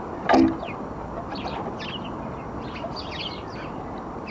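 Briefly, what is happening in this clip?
Small garden birds chirping and twittering around a seed feeder, with loud fluttering wingbeats as birds fly in and out.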